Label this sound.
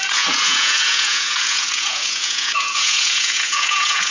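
frying food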